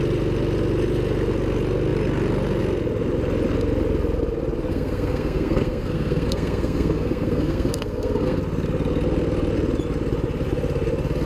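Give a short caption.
Mini bike's small single-cylinder engine running steadily while riding, its pitch shifting a little now and then as the throttle changes.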